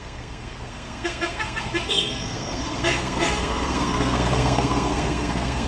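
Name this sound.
bus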